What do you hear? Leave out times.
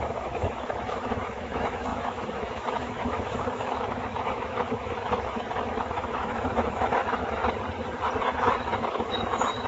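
A swarm of honey bees in flight, a steady, faint buzzing hum of many wings, as the swarm gathers on and moves into a swarm trap.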